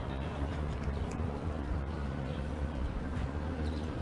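Steady, fluctuating low rumble of wind buffeting the microphone outdoors, with no clear event standing out above it.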